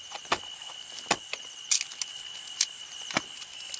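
Dry twigs and sticks snapping and cracking as they are broken and piled by hand for a campfire: about six sharp cracks at irregular intervals. A steady high-pitched insect trill runs underneath.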